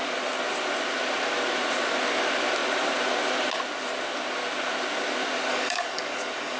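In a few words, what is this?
metal parts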